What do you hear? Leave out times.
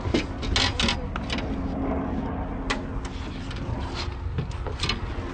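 Irregular knocks, clunks and clicks of handling gear in a small boat, over a steady low engine hum.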